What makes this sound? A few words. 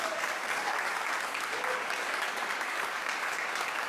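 applause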